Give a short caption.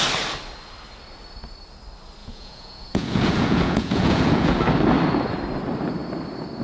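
Funke Bomben Raketen firework rockets heard from a distance.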